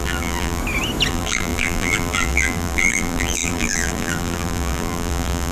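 Budgerigar chirping and warbling in a quick string of short calls, stopping about three and a half seconds in.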